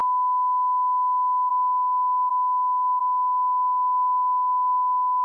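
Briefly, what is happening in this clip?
Continuous 1 kHz sine-wave test tone, the line-up tone that goes with colour bars, held at one pitch and level without a break.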